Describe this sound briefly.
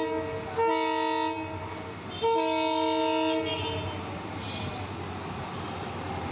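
WDP4D diesel locomotive sounding its multi-tone horn.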